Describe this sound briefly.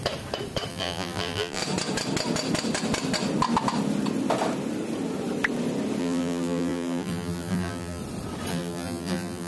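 Kothu parotta being made on a flat griddle. It sizzles while it is scraped and turned with a metal spatula.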